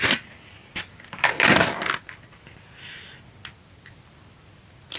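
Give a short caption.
Paper pages of a spiral-bound sketchbook being handled and turned: a few short rustles and crackles.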